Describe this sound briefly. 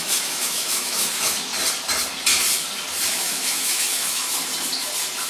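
Water running and splashing as aluminium milk jugs and churns are washed and scrubbed by hand.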